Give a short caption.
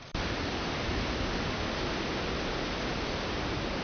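Loud, steady rushing of a flooded, muddy river churning over a low dam.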